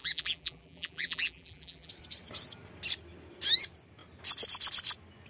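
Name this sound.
sunbird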